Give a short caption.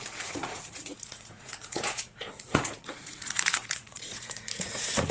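Wrapping on a small gift package crinkling and rustling in irregular bursts as it is unwrapped by hand, with a few sharp clicks.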